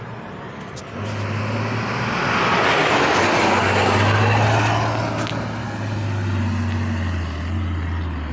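Diesel engine of a heavy off-road trial truck running hard as the truck passes close by on a dirt track, with its wheels churning and flinging dirt. The noise builds to its loudest about four seconds in, then settles back to a steady engine note.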